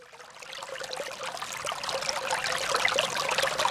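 A faint hiss with fine crackle and a thin steady tone under it, fading in from silence and growing louder.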